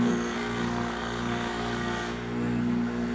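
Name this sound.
wire wheel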